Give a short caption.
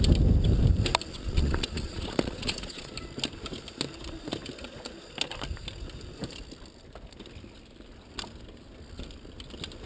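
Mountain bike clattering down a rough dirt downhill trail: tyres rumbling over loose dirt, with frequent sharp knocks and rattles from the bike over bumps.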